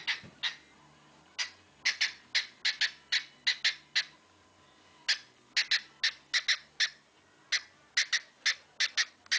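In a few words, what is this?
cockatiel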